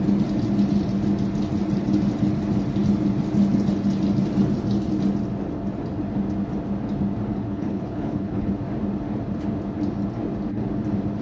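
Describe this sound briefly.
Front-loading washing machine running: water and clothes swishing in the turning drum over a steady motor hum.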